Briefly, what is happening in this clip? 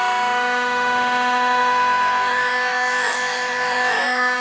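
Makita 2040 thickness planer starting up.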